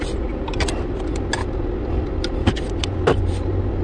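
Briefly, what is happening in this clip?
Scattered light metallic clicks and taps, a handful of them sharper, as a small soldered brass stuffing tube and a thin steel shaft rod are handled and fitted together on a workbench.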